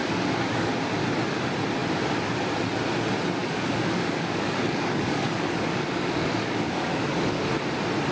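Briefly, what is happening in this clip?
Istobal M'Start rollover car wash running over a car: a steady rush of water spray and spinning brushes.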